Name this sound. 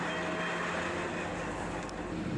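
diesel railcar engine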